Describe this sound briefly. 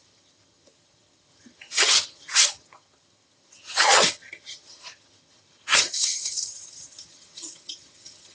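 Metal meat skewers being laid and shifted over the campfire's coals.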